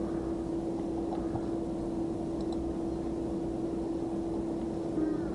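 Steady hum held at one pitch over a constant background hiss, with a few faint ticks.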